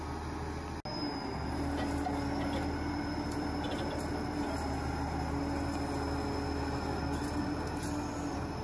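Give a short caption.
Heavy-duty diesel engine drone from a heavy wrecker working its boom and winch under load to pull an overturned excavator back onto its tracks.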